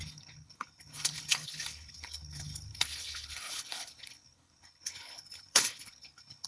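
Leaves and twigs rustling and crackling as someone pushes through damp undergrowth, with low handling rumble in the first half and a sharp snap about five and a half seconds in.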